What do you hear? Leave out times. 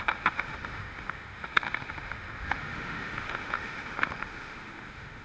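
Skis scraping and carving over packed snow, with many short, sharp, irregular scrapes over a low rumble of wind on the microphone.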